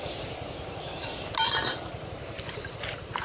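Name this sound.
metal bowl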